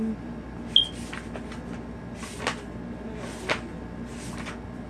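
Pages of a hardcover book being leafed through: a few brief papery swishes, with a sharp short click about a second in.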